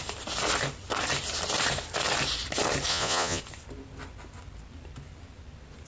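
Paper US dollar bills being counted by hand: a run of quick rustling swishes as notes are flipped and laid down one after another, stopping about three and a half seconds in.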